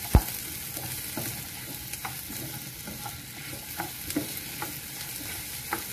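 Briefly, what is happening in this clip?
Diced potatoes and sliced turkey wieners sizzling as they fry in a frying pan, a black ladle stirring them with scrapes and light knocks against the pan.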